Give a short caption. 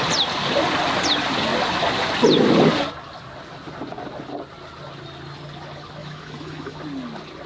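Water running or trickling steadily.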